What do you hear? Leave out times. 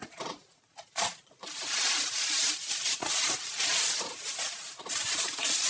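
Tissue paper rustling and crinkling in irregular bursts as it is unwrapped and pulled off a boxed toy figure.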